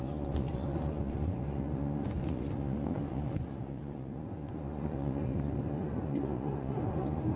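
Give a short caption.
Cabin noise of a jet airliner taking off: the turbofan engines at takeoff thrust make a loud, steady rumble, heard from inside the cabin.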